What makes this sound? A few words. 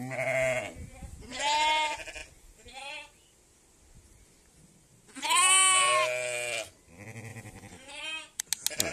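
sheep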